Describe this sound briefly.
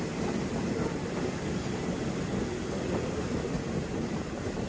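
Passenger train carriage of the State Railway of Thailand running along the track, heard from its open side: a steady rumble of wheels on rail with clacking over rail joints.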